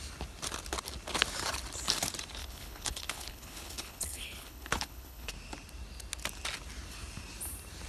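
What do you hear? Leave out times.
Dry leaf litter crackling and rustling under hands and a small knife as a mushroom is dug and cut out of the forest floor, in irregular scrapes and crunches.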